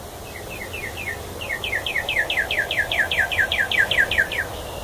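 Unidentified songbird singing one trill of quick down-slurred notes, about five a second. It starts softly with a few spaced notes, then runs on louder and faster for about three seconds before stopping near the end.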